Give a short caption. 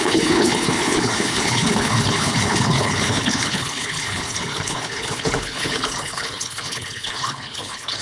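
Water pouring from a plastic jug into the empty plastic water tank of a baby-bottle washer.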